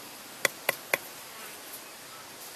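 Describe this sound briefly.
Hatchet used as a hammer, tapping thin wooden stakes into sandy ground.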